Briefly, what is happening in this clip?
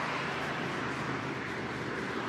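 Road traffic on a multi-lane city road.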